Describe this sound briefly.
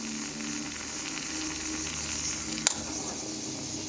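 Stovetop moka pot on a gas burner hissing and sputtering as brewed coffee rises into its upper chamber.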